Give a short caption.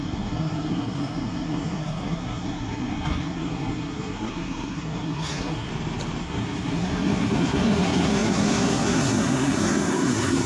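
Diesel Autocar garbage truck with a Heil Python automated side-loader running.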